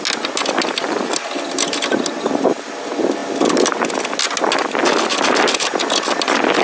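Irregular clicks and clinks of metal hardware handled by hand at a solar panel's mounting bracket.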